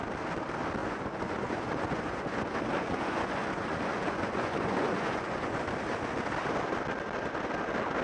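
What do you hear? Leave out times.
Motor scooter riding at road speed: wind rushing over the microphone, with the engine running underneath.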